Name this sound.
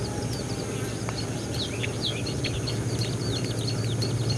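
birds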